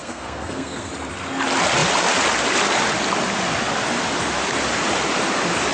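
Shallow surf washing in, a steady rush of water that gets louder about one and a half seconds in.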